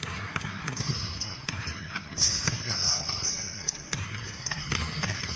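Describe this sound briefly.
Basketball bouncing on a hardwood gym floor in a run of sharp thuds.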